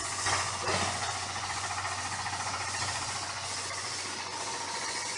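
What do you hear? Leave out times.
High-pressure cleaning pump running on a motor, with a steady low hum under the hiss of its water jet spraying across the shed floor.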